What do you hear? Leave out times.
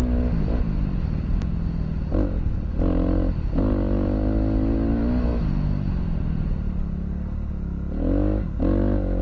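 Dirt bike engine revving up and down as it is ridden around a motocross track, the pitch climbing through each gear and dropping off when the throttle is rolled off, over a steady low wind rumble.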